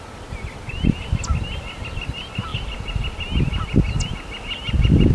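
Small birds chirping outdoors: many short, high, overlapping calls, settling into a quick regular series of chirps near the end. Low rumbles come and go underneath and grow heavier in the last second.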